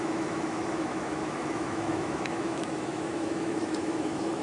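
Steady drone inside the cabin of a Boeing 747-400, its General Electric engines running evenly, with a steady low hum and a few faint clicks partway through.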